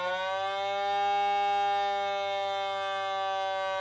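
ContiTest 503 continuity tester's built-in sounder giving a low, buzzy tone with many overtones across a defective 470 µF electrolytic capacitor; the pitch rises slightly at first, then holds steady instead of fading away, the sign that the capacitor never charges fully and is faulty.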